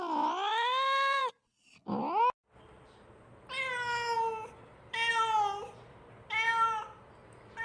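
Domestic cat meowing. A long, wavering meow ends about one and a half seconds in, a short meow follows, and then come four separate meows about a second and a half apart.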